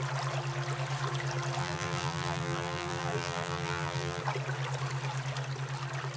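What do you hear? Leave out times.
Recorded stream of running water over a low steady hum that pulses rapidly, an alpha-frequency tone laid under relaxation audio.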